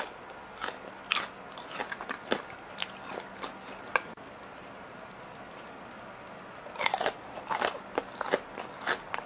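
Someone biting and chewing crisp candied sweet potato, the hard sugar shell cracking in a run of sharp crunches. The crunches pause for a couple of seconds midway, then start again.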